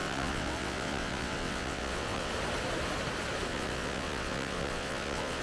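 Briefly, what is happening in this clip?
Swift river water rushing steadily, an even, unbroken noise.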